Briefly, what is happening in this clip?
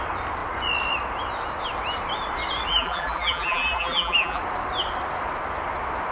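Several songbirds singing and chirping in the trees.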